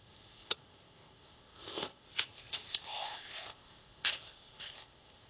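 Metal spoon clinking and scraping against a metal camping mug while soup is eaten from it: a scattering of sharp clinks with a short scrape about two seconds in.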